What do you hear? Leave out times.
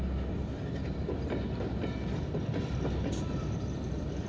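Freight train of covered hopper cars rolling past at close range: a steady low rumble of steel wheels on rail with scattered clicks over the rail joints.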